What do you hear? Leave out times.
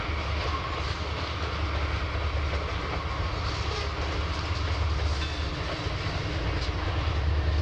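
Freight train cars rolling slowly past, a steady rumble of steel wheels on rail with scattered clicks.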